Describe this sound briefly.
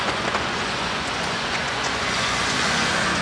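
Rain mixed with road traffic on a wet city street: steady rain noise.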